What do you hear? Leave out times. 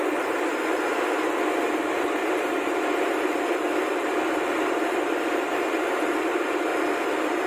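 Steady ship engine-room machinery noise: a continuous, unchanging roar of running machinery with a few faint steady tones in it.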